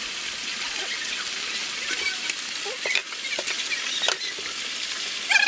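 Steady rushing of water, like a waterfall or stream running close by, with a short high gliding call near the end.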